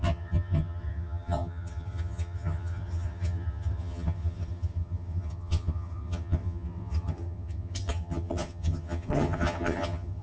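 The wrapping on an Apple AirPods 2 box being slit and torn open by hand close to the microphone: scattered small clicks and crinkles, then a longer, louder run of tearing near the end.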